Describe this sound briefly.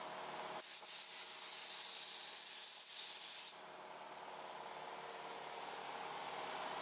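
Gravity-feed paint spray gun spraying primer.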